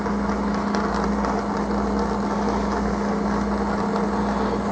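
Handheld plumbing torch burning steadily on a low flame, a constant hiss with a steady hum underneath.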